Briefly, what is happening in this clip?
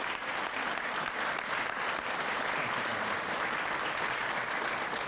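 Audience applauding.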